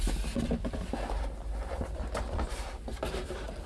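Small cardboard box being opened by hand: a sharp knock at the very start, then light taps and soft rustling as the lid and flaps are lifted and folded back.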